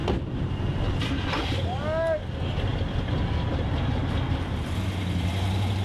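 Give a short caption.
Car engine running with a low, steady rumble amid street traffic noise.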